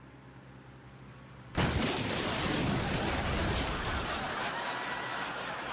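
An explosion: a sudden loud blast about one and a half seconds in, followed by a long wash of noise that slowly dies down.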